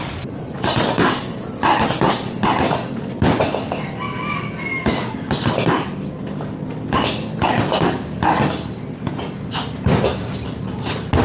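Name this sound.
heavy bag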